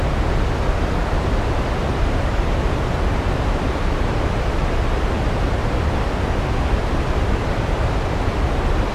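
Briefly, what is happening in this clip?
Waterfall: falling water rushing steadily, with no change in level.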